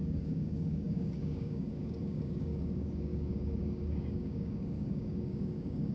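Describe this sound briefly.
Jet airliner's engines and cabin at taxi, heard from inside the cabin: a steady rumble with a constant hum.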